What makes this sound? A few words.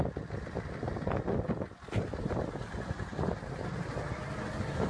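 vehicle engine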